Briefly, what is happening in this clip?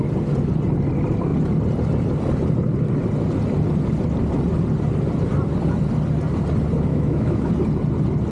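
Steady motor hum, unchanging throughout.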